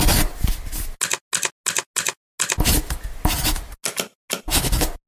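Typing on a computer keyboard: quick runs of keystrokes broken by short pauses, with a few single key taps about a third of a second apart near one and a half seconds in.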